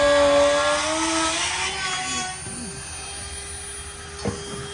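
A motor whining at a steady pitch that dips slightly and rises again before fading out after about two seconds, then a steady low hum with one sharp knock near the end.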